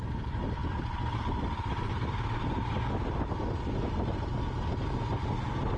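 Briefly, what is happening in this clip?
Royal Enfield Himalayan's single-cylinder engine running steadily while being ridden, with a constant whine over the engine rumble.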